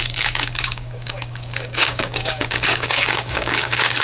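A Topps Archives baseball card pack's wrapper crinkling and tearing as it is handled and ripped open. It comes in irregular crackly bursts, loudest about two seconds in and again near the end.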